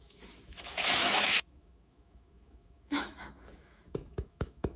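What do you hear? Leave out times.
Close handling noise.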